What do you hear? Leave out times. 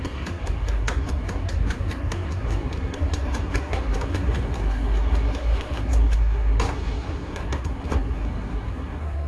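Metal utensils clinking and tapping against a pan and dishes.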